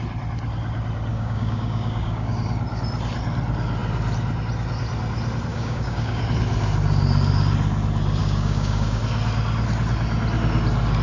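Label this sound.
truck engine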